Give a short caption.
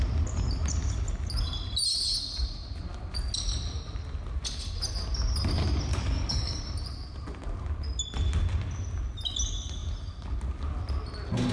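Basketball bouncing on a wooden gym floor during play: repeated knocks.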